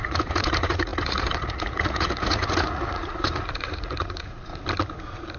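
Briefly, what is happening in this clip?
Mountain bike rolling fast over a dirt trail: steady tyre rumble and wind noise, with the bike and camera mount rattling and clicking over the bumps and a couple of sharper knocks.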